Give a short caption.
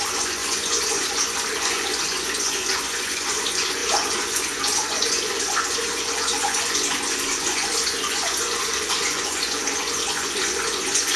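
Bathroom basin tap running steadily, a thin stream of water splashing into a ceramic washbasin and down the open drain.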